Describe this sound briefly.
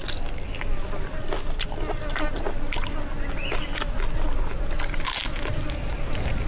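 Close-up mouth sounds of eating crispy grilled pig head meat and skin: irregular crunching and chewing.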